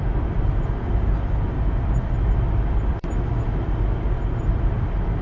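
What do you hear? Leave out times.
Maruti Suzuki Baleno on the move, heard from inside the cabin: a steady low rumble of engine and road noise.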